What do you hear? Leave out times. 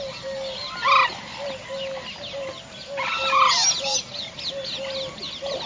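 Sarus cranes giving courtship display calls, a series of loud trumpeting calls, mixed with the calls of other birds.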